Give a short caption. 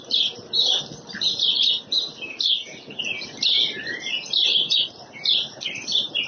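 Small birds chirping in a dense chorus: many short, high notes overlap with hardly a pause.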